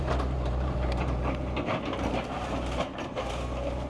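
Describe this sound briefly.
Link-Belt tracked excavator's diesel engine running steadily while its grapple tears into a brick house's wooden roof framing and wall: repeated cracking and splintering of timber and crashes of falling debris.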